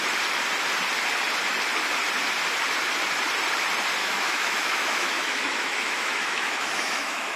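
Shallow creek running over a rocky bed: a steady rushing hiss of water, dropping a little in level near the end.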